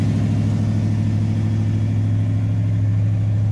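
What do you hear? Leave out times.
Ford Racing crate engine in a 1985 Ford F-150 idling steadily with an even low hum.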